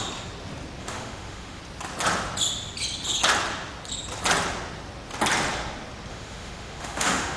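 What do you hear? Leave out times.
Squash rally in a glass-walled court.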